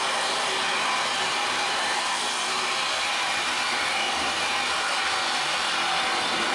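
Steady, loud hiss that does not change, with no distinct events and no voices.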